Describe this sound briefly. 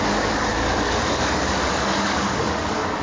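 Street traffic: a vehicle passing along the street.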